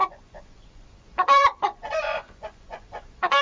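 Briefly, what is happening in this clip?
Domestic chicken cackling.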